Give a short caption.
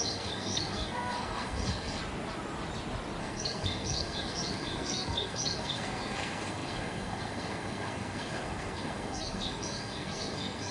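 A small songbird singing the same short phrase over and over.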